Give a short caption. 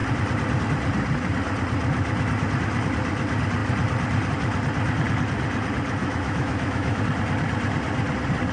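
2001 Yamaha OX66 225 HP V6 two-stroke outboard running steadily on a freshwater flush after a vinegar descaling flush, run to check the temperature of each cylinder bank.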